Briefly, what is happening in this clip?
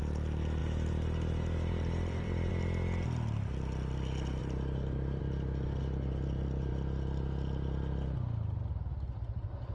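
Motorcycle engine running at steady revs while being ridden.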